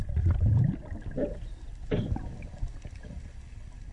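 Water rushing and sloshing over an underwater camera as a diver descends, a loud low rumble with swishes and a few knocks that fades toward the end.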